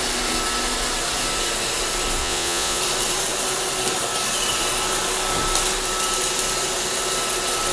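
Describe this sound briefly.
Roomba robot vacuum running across a wooden floor: a steady whir of its motor and brushes with a thin, steady whine running through it.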